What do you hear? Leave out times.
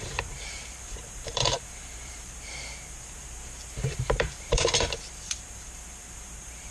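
Workbench handling noises: scattered light knocks and clicks as an epoxy mixing stick, an acrylic handle scale and a steel knife blade are set down on and picked up from a cutting mat.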